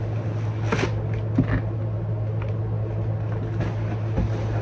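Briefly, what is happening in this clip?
Cardboard sneaker box being handled.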